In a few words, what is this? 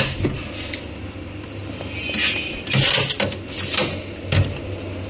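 plastic basket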